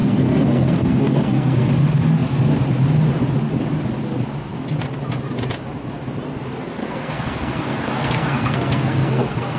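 A motor vehicle's engine running steadily nearby. It is louder at first, drops away around the middle and builds again near the end, with a few light clicks about halfway through.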